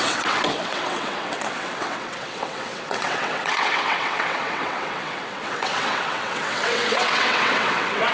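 Hockey skates scraping and gliding on ice, with several sharp clacks of sticks and puck in the first half, and players' voices in the background.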